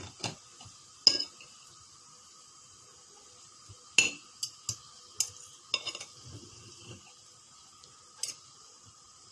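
Metal knife and fork clinking and scraping against a ceramic plate while cutting through a waffle: a scatter of short sharp clinks, with the loudest about half a second in and around three and a half seconds in.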